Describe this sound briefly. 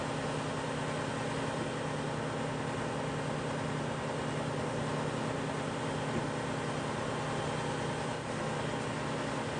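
Combine harvester's engine idling, a steady hum that does not change.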